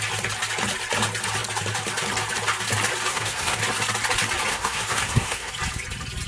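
Water pouring from a plastic jerrycan into a plastic barrel, a steady gushing splash that stops right at the end.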